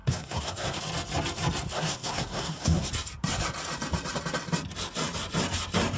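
Hand wire brush scrubbed hard back and forth over a car's bare sheet-steel floor pan in rapid strokes, scouring off surface rust. It starts just after the beginning and pauses briefly about halfway through.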